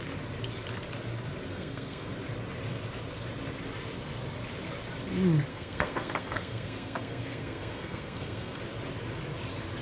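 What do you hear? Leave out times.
Steady background hiss, with a man eating a burrito.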